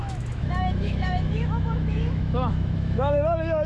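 A small 6 hp outboard motor running steadily with the boat under way.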